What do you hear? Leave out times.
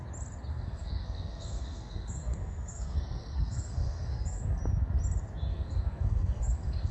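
A brood of ducklings peeping: a near-continuous stream of short, high peeps over a steady low rumble.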